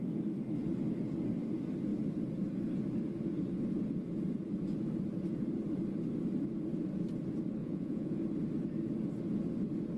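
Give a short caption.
Steady engine and airflow noise of a Boeing 737-800 in flight, heard inside the passenger cabin as an even, low noise.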